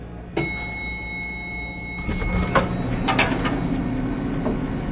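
Elevator chime: a single ding about half a second in that rings for about a second and a half. Then the elevator doors slide open with a low rumbling hum and a few clicks.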